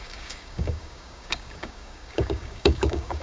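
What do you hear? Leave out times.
Kayak being paddled.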